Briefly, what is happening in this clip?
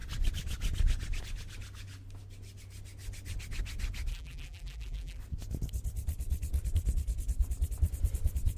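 Hands rubbing together right up against a Blue Yeti microphone.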